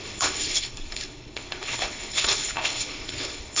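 Bone folder rubbed along score lines on cardstock to burnish the folds, with the card handled on a wooden tabletop: light rustling broken by about five brief scrapes and taps.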